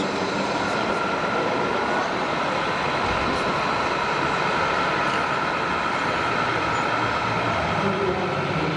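1/14-scale RC semi truck driving slowly, its sound module playing a steady diesel-truck engine rumble, over the continuous din of a crowded exhibition hall.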